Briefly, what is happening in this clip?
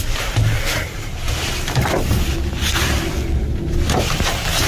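Low steady rumble in a quiet elevator hall, broken by a few light, scattered knocks and clicks.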